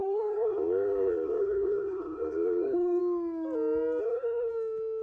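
Two timber wolves howling together, two long overlapping howls held steady, one pitched a little above the other. The lower howl stops about four and a half seconds in, while the higher one breaks briefly and carries on.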